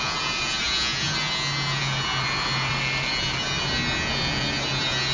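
Cordless electric hair clipper buzzing as it trims short hair at the nape, a steady hum that comes through more clearly from about a second in.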